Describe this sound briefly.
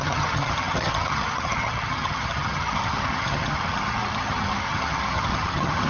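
Wind rushing over a bike-mounted camera's microphone along with tyre noise on the road, broken by scattered sharp clicks and rattles.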